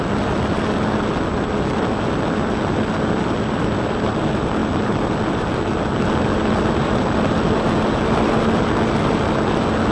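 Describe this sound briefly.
Motor and propeller of a Precision Aerobatics Extra 260 model aerobatic plane in flight, heard from a cheap keyfob camera taped under the fuselage: a steady drone with a hum-like tone over a dense rush of noise.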